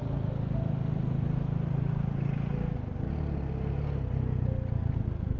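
Motorcycle engine running steadily while riding, heard from the rider's own bike. The engine note drops a little about two and a half seconds in.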